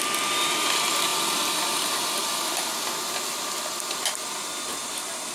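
Liectroux B6009 robot vacuum cleaner running on carpet, a steady suction hum with a thin whine, as it sweeps up dry debris. A few sharp ticks sound through it, and it grows slowly quieter toward the end as the robot moves away.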